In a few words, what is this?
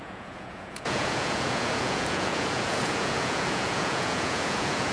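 waterfall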